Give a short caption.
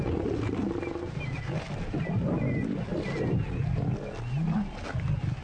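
A pride of lions growling over a warthog carcass as they feed, many low growls overlapping and rising and falling without a break.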